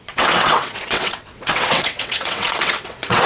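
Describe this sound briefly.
Plastic packaging of fishing lures crinkling and rustling in several irregular bursts as the bagged soft-plastic baits are picked up and stacked.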